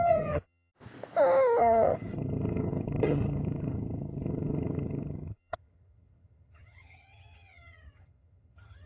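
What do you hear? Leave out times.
Cat sounds: two meows.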